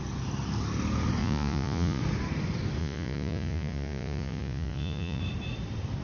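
Street traffic: motorcycles and motorcycle-sidecar tricycles running past, loudest a second or two in. A faint, brief high tone comes about five seconds in.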